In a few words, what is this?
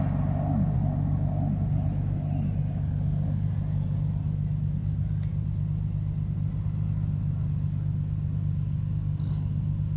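car engine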